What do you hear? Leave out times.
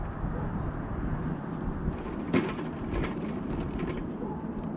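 Mobility scooter riding along a paved road: steady running and rolling noise with wind on the microphone.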